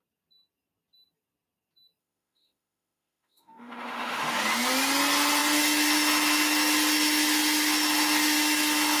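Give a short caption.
Countertop blender motor pureeing green plantains with a little water into a thick batter.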